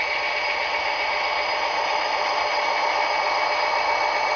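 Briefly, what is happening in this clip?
Model freight train running past.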